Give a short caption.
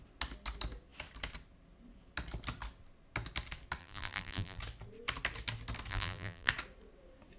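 Typing on a computer keyboard.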